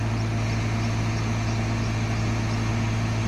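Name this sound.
backhoe engine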